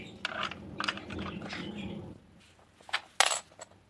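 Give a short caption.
Plastic LEGO bricks and plates clicking and clattering as they are handled and pressed together, with irregular sharp clicks and a few longer noisy stretches of handling.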